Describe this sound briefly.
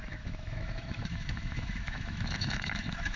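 Go-kart engine running at a steady pitch as the kart drives round the track, under heavy wind rumble on the kart-mounted microphone.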